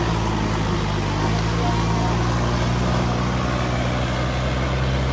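Diesel tractor engines of a Swaraj 855 FE and a Sonalika DI-750 running hard and steady under load, the two tractors chained together and pulling against each other in a tug of war.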